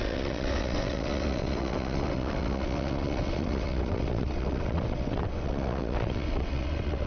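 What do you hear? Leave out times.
Motorcycle engine running steadily at road speed, heard from on board, with wind buffeting the microphone.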